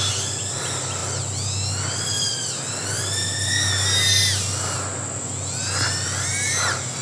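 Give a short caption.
Happymodel Mobula8 micro quadcopter's 1103 brushless motors and props whining in flight, the pitch rising and falling several times with the throttle.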